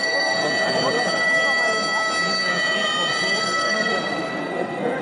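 A horn held as one long, steady note for nearly six seconds, cutting off shortly before the end, over the chatter of a stadium crowd.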